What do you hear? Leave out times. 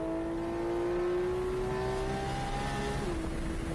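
Porsche 911 GT3 RS (991.2) 4.0-litre naturally aspirated flat-six at full throttle, heard from inside the cabin.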